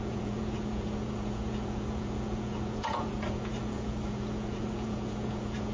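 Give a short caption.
Keys on a Kaypro II keyboard being pressed in scattered single clicks as a game is played.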